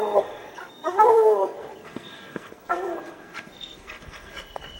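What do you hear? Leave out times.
A hound baying at a treed mountain lion: about seven drawn-out bays at uneven intervals, each falling in pitch, the first the longest and loudest.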